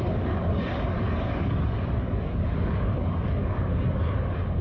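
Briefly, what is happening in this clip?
A Boeing 747-400 freighter's four jet engines at takeoff power as it departs.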